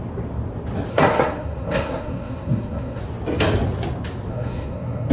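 Kitchen fridge-freezer being opened and searched off-camera: a sharp knock about a second in, a few softer clunks, and a low thud near the end.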